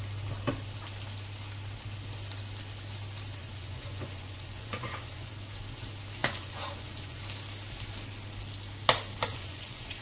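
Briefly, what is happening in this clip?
Diced potatoes frying in butter in a pan, sizzling steadily, with scattered sharp clicks and a few louder knocks of a utensil, over a steady low hum.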